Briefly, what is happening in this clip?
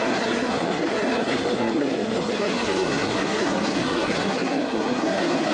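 Freight train rolling past: a steady rumble of steel wheels on the rails, with faint high, wavering ringing tones above it.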